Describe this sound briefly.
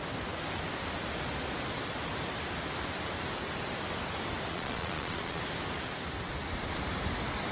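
Multi-tiered waterfall cascading over limestone terraces: a steady, dense rush of falling water.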